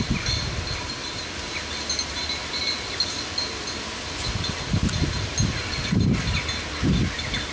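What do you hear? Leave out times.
Gusts of wind buffeting the microphone in low rumbling bursts.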